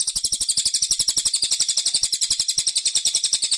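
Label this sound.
songbird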